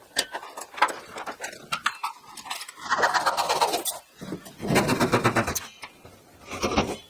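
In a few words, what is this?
circular saw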